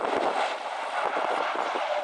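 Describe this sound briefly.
Engine of a German WWII four-wheeled light armoured car running as it drives across a rough ploughed field, with a rattling, crackling noise.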